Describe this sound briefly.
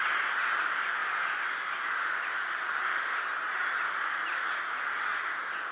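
Crows cawing.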